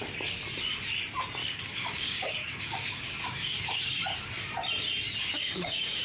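Chickens clucking in short separate notes, about two a second, over a steady high peeping of chicks.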